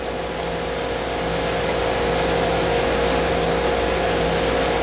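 Steady hiss with a low electrical hum and a faint steady tone: the noise of an open microphone and computer with nobody talking, growing slightly louder.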